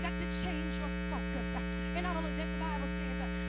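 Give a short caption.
Steady electrical mains hum from the sound system.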